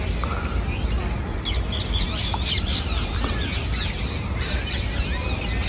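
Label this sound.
birds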